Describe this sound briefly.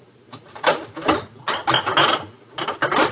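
Someone rummaging through a refrigerator: irregular clinks, knocks and rustles as containers, bottles and packaging are moved about on the shelves.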